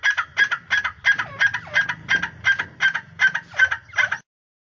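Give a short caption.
Partridge calling.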